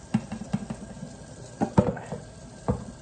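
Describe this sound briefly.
Hot grease being poured from a stainless steel frying pan into a sink under a running tap, crackling and sizzling over the sound of the water.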